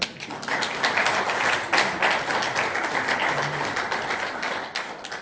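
Audience applauding, a dense run of hand claps that dies away in the last second.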